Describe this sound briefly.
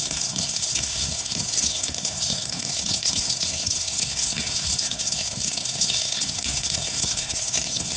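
Kitchen tap running steadily in a thin stream into the sink, a continuous even splashing hiss.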